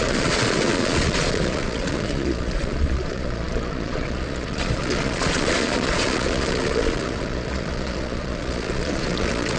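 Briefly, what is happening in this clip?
Rushing water of a dam tailrace: high floodwater released from the dam running fast past a rocky bank.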